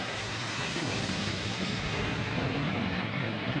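Four-engine jet airliner in flight: a steady rush of engine noise with a faint thin high whine above it.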